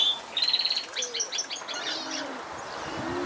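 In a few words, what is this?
birds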